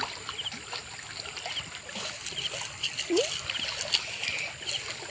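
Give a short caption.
Riverside ambience: a steady rush of flowing water, with small high chirps repeating throughout and a few light rustling clicks from close handling.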